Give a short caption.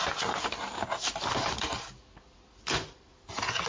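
Cardboard, paper and plastic packaging being handled during an unboxing.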